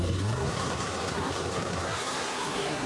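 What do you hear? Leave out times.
A car engine running loudly at a steady idle.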